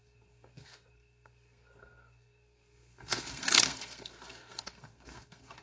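Shredded lettuce being handled and spread onto tostadas: faint rustles and light taps, then a louder crinkling rustle lasting about a second, about three seconds in, and smaller rustles after it.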